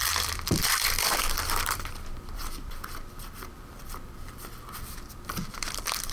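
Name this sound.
card pack wrapper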